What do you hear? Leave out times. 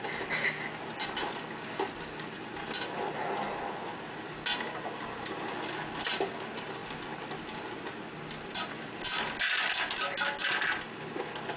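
Popcorn kernels popping in an electric stirring popcorn popper with a clear dome lid.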